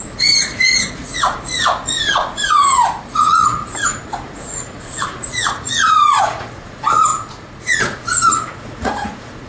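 Goldendoodle puppy whining and crying in a rapid run of short, high whimpers, most falling in pitch, fading out about nine seconds in: a young puppy distressed at being shut in a box.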